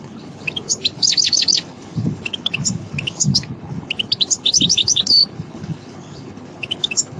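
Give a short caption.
European goldfinch singing: repeated bursts of quick, high twittering chirps and trills.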